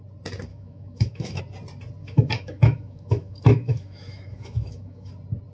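Tarot cards being handled, drawn from the deck and laid down: a string of irregular sharp clicks and taps, the loudest about halfway through.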